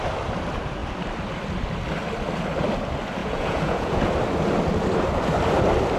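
Sea waves washing and splashing against the boulders of a rock breakwater, swelling to a louder surge about four and a half to five and a half seconds in.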